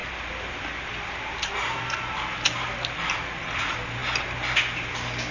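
Close-up eating sounds: chewing with small wet mouth clicks and lip smacks from fingers being licked, scattered from about one and a half seconds in, over a steady low hum.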